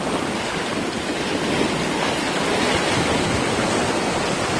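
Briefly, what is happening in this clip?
Rough sea water washing and sloshing steadily, with wind buffeting the microphone.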